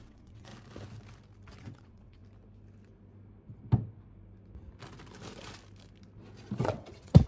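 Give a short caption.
Clear plastic containers and bins being handled, with repeated short knocks and clatters of plastic against plastic and shelves.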